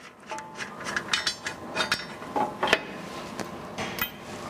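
Irregular metallic clicks and clinks as steel bolts are put in by hand through trash knives on a corn head row unit, metal tapping on metal.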